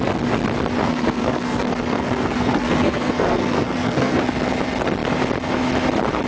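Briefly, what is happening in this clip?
Wind rushing over the microphone together with the engine of a Suzuki GSX-R sportbike at highway speed.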